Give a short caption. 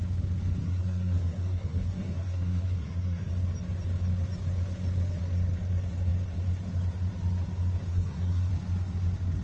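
Tracked rice combine harvester's diesel engine running at a steady working speed while it cuts rice, an even low drone with no change in pitch.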